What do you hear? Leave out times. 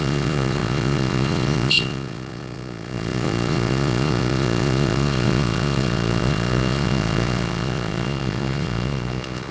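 A small motor vehicle's engine running steadily while travelling along a road.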